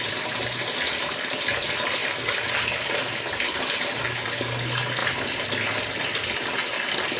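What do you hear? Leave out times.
Coconut milk pouring in a steady stream from a washing machine's drain pipe and splashing into a bucket already half full of it. The milk is being drained from grated coconut pressed in the machine.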